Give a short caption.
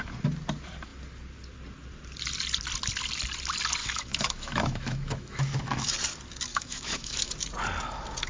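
Plastic water jug handled with a few clicks and crinkles.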